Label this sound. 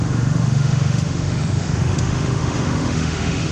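car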